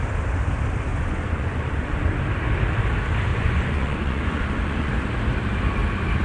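Jet airliner engine noise at the runway: a steady, deep roar with no rise or fall.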